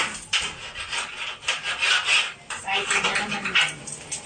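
Irregular rubbing and scraping with scattered short knocks, the sharpest knock near the end.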